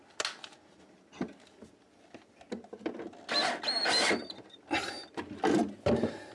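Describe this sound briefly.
Cordless drill-driver running in several short runs as screws are driven into a plastic evaporator fan housing, with clicks and knocks from the housing being pushed into place.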